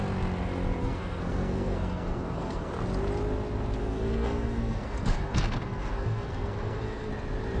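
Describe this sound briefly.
Motor vehicle engines running, their pitch rising and falling, over a heavy low rumble.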